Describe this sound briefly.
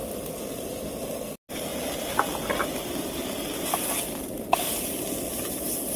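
Meat frying in hot oil in a pan, a steady sizzle with scattered pops and spits.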